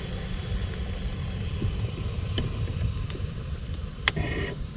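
Wind buffeting the microphone, an uneven low rumble over a steady faint hiss, with a few light clicks and a short rattle about four seconds in.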